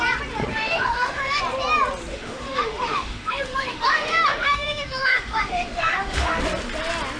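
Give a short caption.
Children shouting and chattering as they play in and around a swimming pool, their high voices rising and falling.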